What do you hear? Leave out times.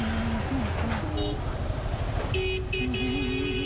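Wind rush and road noise of a motorcycle ride on a helmet-mounted microphone, with vehicle horns honking in the traffic several times.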